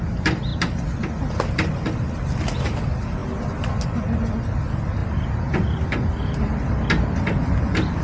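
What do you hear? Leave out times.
Backyard hens calling softly.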